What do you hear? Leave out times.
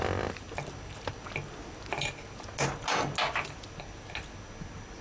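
Metal fork scraping through rice on a ceramic plate.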